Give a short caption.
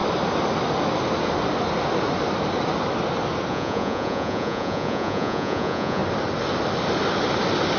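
Ocean surf breaking and washing toward the shore.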